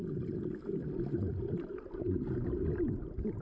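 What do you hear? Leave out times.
Running water, steady and continuous, cut off briefly by a few sudden dropouts.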